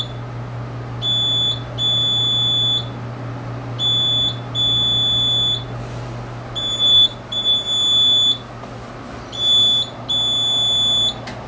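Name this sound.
printer alarm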